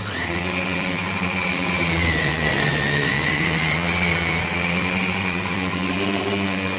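Numatic Henry Xtra HVX200-22 tub vacuum cleaner switched on, its motor whine rising as it spins up. It runs steadily while the air-driven Aero brush head sucks porridge oats off carpet in one pass. About six and a half seconds in it is switched off and the whine falls as the motor winds down.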